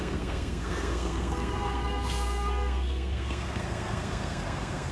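Heavy diesel truck passing at low speed, its engine a strong low drone that fades after about three and a half seconds. A steady pitched tone runs over it for about two seconds, and a short hiss of air comes about two seconds in, in road traffic.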